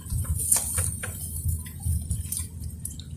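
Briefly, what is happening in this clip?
Irregular small clicks and crackles from fish grilling over glowing charcoal on a wire grill, with a thin stick prodding the fish. A low steady rumble lies underneath.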